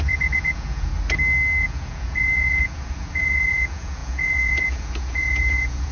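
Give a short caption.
Car's dashboard warning chime beeping: two quick runs of short beeps.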